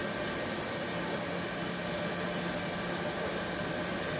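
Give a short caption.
Mori Seiki NT2000 mill-turn machine spiral-milling grooves into a 4140 steel mandrel with an end mill. A steady hiss runs throughout, with two faint high whines and a lower tone that wavers up and down.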